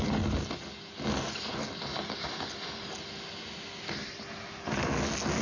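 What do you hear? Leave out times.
Vacuum cleaner running with a steady motor hum and rushing air, with a brush attachment sucking up shredded paper filler and foil confetti from a carpet. The noise is uneven, louder and quieter by turns as the nozzle is pushed into the pile and pulled back.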